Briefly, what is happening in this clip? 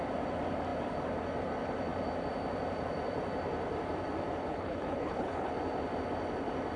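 Diesel locomotive (GEXR 581) idling close by, loud and steady.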